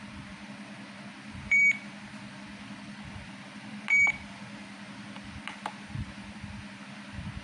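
FrSky Taranis X7 radio transmitter beeping twice, two short high beeps a little over two seconds apart, warning beeps for its start-up alerts such as failsafe not set. A couple of light clicks follow as its scroll-wheel button is pressed.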